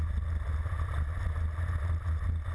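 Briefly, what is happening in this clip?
Steady loud rumble of wind buffeting a handlebar-mounted action camera's microphone on a road bike descending at high speed, with tyre hiss on the asphalt underneath.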